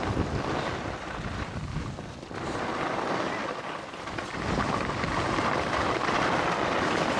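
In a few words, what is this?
skis on snow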